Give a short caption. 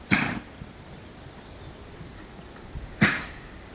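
Horses blowing and snorting hard after running, heard as short loud bursts of breath.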